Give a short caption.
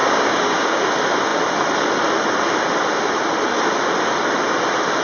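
Strong tropical-storm wind blowing steadily across open coast, an even rushing noise of wind through shrubs and over choppy water, with no separate gusts or impacts standing out.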